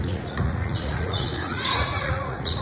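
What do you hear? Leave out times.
Live basketball game in a gym: a basketball bouncing on a hardwood court in frequent knocks, with players' and spectators' voices calling out, all echoing in the large hall.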